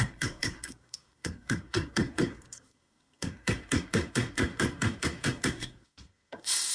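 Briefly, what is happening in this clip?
Workshop tool sounds: a few light clicks.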